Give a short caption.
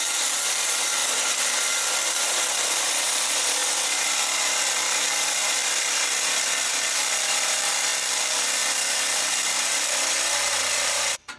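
Cordless reciprocating saw cutting through the exhaust pipe at the muffler, a steady harsh rasp.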